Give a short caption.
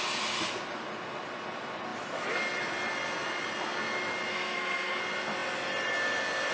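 Haas VF-2SS CNC vertical machining center running under power with a steady hum.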